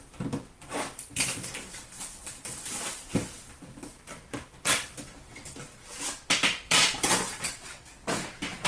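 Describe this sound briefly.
Hands opening a cardboard trading-card box and drawing out the wrapped pack inside: scattered clicks, scrapes and rustles of cardboard.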